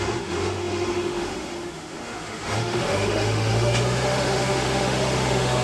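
JCB 3DX backhoe loader's diesel engine running, revving up briefly near the start, then rising again about three seconds in and holding at high revs as the loader bucket is driven into a pile of soil.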